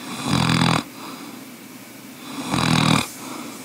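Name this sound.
dog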